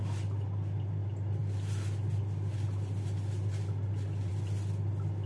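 A steady low hum, with faint light ticks of a knife on a cutting board and rustling of a plastic bag over it.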